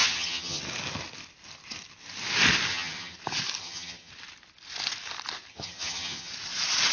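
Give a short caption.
Dry fallen beech leaves crunching and rustling as they are disturbed, in irregular bursts with short quiet pauses between.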